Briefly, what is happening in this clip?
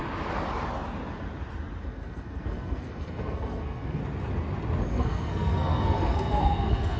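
A Hiroden Green Mover LEX low-floor tram approaching and passing close on street track, its rumble growing louder.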